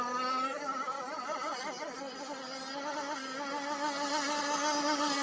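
Small motor of a model shrimp boat running with a steady whine, its pitch wavering for a second or two near the middle.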